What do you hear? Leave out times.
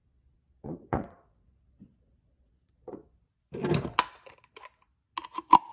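Comandante C40 MK3 hand coffee grinder.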